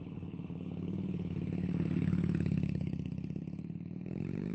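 Motorcycle engine running with a steady, pulsing exhaust note, then rising in pitch as it revs up near the end.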